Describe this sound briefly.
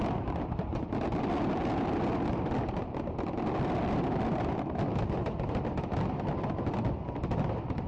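Aerial fireworks display in full barrage: shell bursts and crackle going off so densely that the bangs overlap into one continuous, very loud rumble with no pauses.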